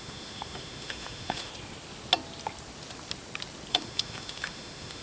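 A metal spoon scooping soup from a pot into a bowl: faint, irregular light clinks and scrapes, a dozen or so scattered through, with a brief ringing clink about two seconds in.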